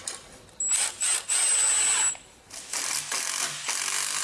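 Handheld power tool running in several bursts: one of about a second and a half with a high motor whine, then two shorter runs near the end.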